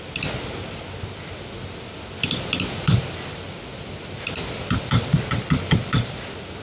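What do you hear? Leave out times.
Scattered sharp clicks from someone working a computer: single clicks and pairs.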